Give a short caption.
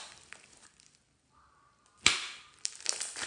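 A large batch of fluffy slime being squeezed and pulled apart by hand, giving irregular sticky crackling and several sharp pops.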